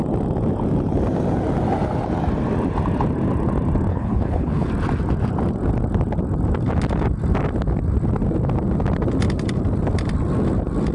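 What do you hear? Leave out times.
Steady rush of riding an e-bike over pavement: wind buffeting the microphone over tyre and road rumble.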